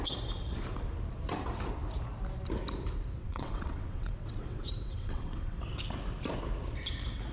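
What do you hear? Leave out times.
Tennis balls bouncing and being hit on an indoor hard court: scattered sharp knocks.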